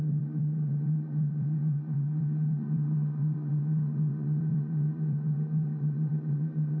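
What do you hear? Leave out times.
Gongs sounding a sustained drone: a steady low hum with several higher overtones above it, the loudness wavering throughout and no separate strikes heard.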